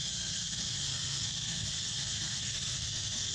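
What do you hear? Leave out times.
Steady, high-pitched drone of cicadas with a fast, even pulse, over a low, uneven rumble.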